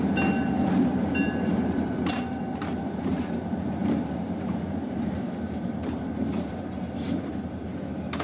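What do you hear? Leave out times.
Diesel locomotives hauling a freight train slowly past.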